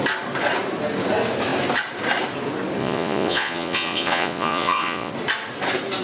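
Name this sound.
spatula and pan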